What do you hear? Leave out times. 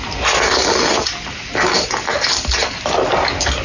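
Close-miked eating sounds: wet chewing and mouth smacks on sausage and chicken wing.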